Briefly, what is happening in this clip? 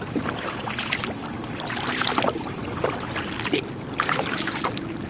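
Kayak paddle strokes.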